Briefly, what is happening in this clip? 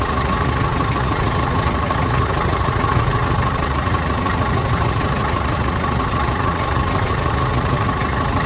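Taxi engine idling steadily, heard from outside the car.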